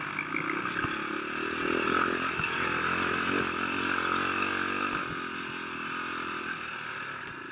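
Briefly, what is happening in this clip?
Off-road motorcycle engine running under load on a rough dirt trail, its pitch rising and falling as the throttle opens and closes, with a few sharp knocks from the bike over bumps. The engine drops back briefly.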